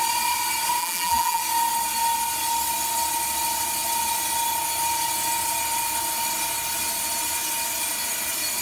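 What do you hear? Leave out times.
Sawmill machinery running without cutting: a steady mechanical hum with a high whine.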